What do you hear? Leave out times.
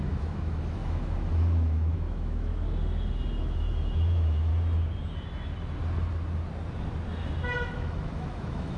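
Street traffic with a steady low rumble of passing vehicles, punctuated by vehicle horn toots.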